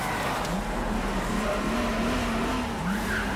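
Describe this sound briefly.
A car's engine revving with its tyres skidding and squealing as it slides across loose dirt.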